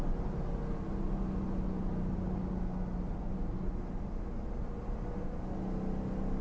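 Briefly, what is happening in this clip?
A small-block Chevy 350 V8 crate engine breathing through long-tube headers and an X-pipe exhaust, pulling a car at highway speed.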